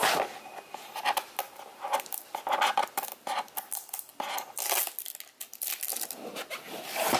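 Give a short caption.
Cardboard box being handled and opened by hand: irregular scraping, sliding and tapping of the lid against the sides.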